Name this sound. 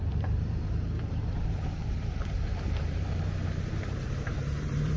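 car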